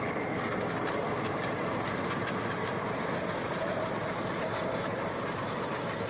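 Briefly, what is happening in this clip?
Ride-on 5-inch gauge miniature train running along its track.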